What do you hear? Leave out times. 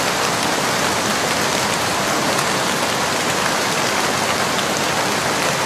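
Steady rain-sounds recording: an even hiss of falling rain with faint scattered drop ticks, unchanging throughout.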